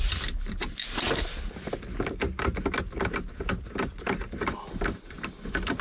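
Many quick, uneven light clicks and taps from a hand tool backing out the screws that hold a car stereo assembly in the dash. The clicks come thickest in the middle.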